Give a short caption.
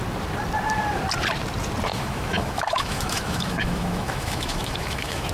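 Chickens clucking.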